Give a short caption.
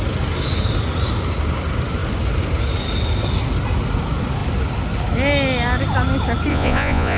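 Low, steady rumble of street traffic and engines.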